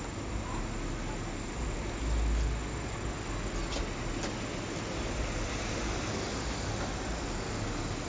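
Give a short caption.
Steady street traffic noise: a low rumble and hiss.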